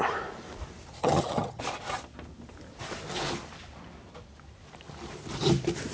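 Cardboard and plastic-wrapped packing being handled in an open shipping box: a few short, quiet scrapes and rustles. The clearest comes about a second in, and a few more come near the end.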